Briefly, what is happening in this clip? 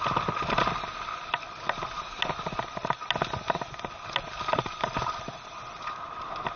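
Mountain bike descending a dirt forest trail at speed: a steady rush of tyre and riding noise, broken by frequent sharp clacks and rattles from the chain and bike over bumps.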